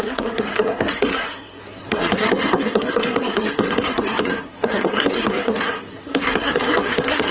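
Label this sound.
meat tenderiser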